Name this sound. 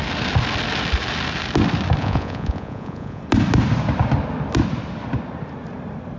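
fireworks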